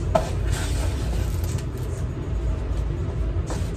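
Soft handling sounds of fresh turkey sausage being squeezed from its plastic package into a stainless steel mixing bowl: faint rustling, with a small click about a third of a second in. A steady low hum runs underneath.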